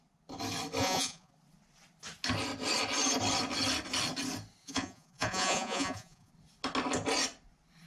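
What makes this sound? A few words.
hand file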